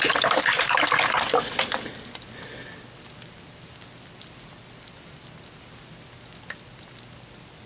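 Water splashing and sloshing as a 14-inch plastic gold pan is swirled and dipped in a tub of water. It stops about two seconds in, leaving only a faint background with a single light tick.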